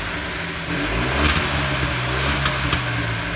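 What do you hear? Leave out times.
Exhaust note of a Fiat Panda 4x4 Cross's 0.9 TwinAir turbo two-cylinder engine, heard at the tailpipe, running with the revs rising and falling repeatedly, with a few sharp clicks.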